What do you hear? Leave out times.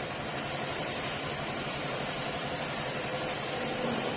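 Arashi AR-228 mini ceiling fan running steadily at speed: a constant whir of air off the blades with a steady motor hum.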